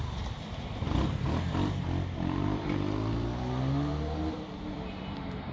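Large tracked demolition excavator's diesel engine working under load, its pitch climbing steadily for a few seconds before dropping back about four and a half seconds in. Rubble clatters and crashes around a second and a half to two seconds in as the bucket handles debris.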